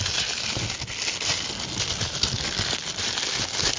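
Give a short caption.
Plastic bag crinkling and rustling steadily as hands unwrap a router's power adapter from its packaging.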